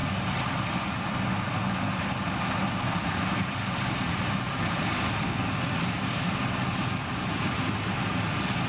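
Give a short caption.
John Deere 9560STS combine running steadily under load while harvesting corn: its engine and threshing machinery make a constant hum of several steady tones.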